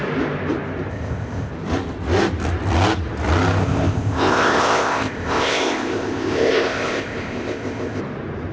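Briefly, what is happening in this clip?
Monster truck's engine revving hard up and down again and again as the truck drives and jumps, with sharp knocks from time to time over a steady roar of noise.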